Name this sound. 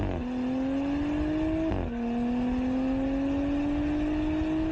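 car engine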